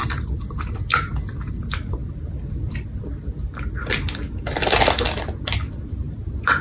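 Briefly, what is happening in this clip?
Close-up chewing of a crisp chicken tlayuda, with crunching and many wet mouth clicks.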